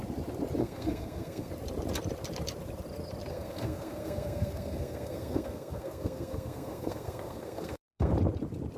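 Golf cart riding along a paved cart path: a steady low rumble from the cart, with wind buffeting the microphone and a faint steady hum. The sound cuts out for a moment near the end.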